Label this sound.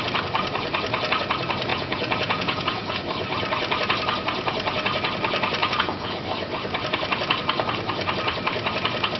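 putt-putt engine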